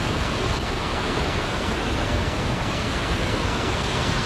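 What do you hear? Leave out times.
A waterfall's steady rush of falling water, an even noise with no break or change.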